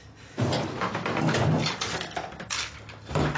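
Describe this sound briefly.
Irregular clinks, knocks and rustles of small objects being handled.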